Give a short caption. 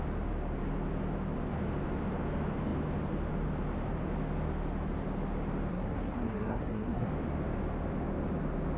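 Passenger ferry's engines running with a strong low hum under wind and water rush on the open deck.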